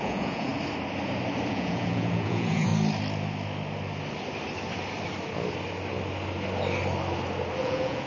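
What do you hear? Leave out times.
City road traffic: cars and a motorcycle driving past over a steady hum of road noise, several engines swelling and fading as they go by.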